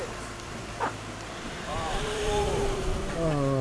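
A man's drawn-out groan of pain after a bike crash, held and then sliding down in pitch near the end, without words; a short sharp knock about a second in.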